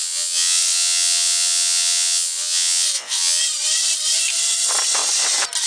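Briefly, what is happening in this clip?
A cordless drill drives screws into plywood in a string of short bursts.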